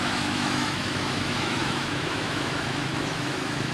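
A motor vehicle's engine running steadily, a low hum under an even outdoor hiss.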